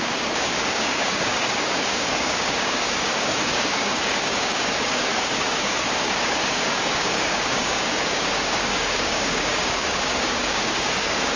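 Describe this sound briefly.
Small stream cascading over rocks, a steady, even rush of water.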